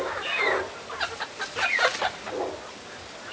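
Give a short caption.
A flock of young pearl-grey Italian chickens clucking and chirping softly as they settle on a perch to roost for the night.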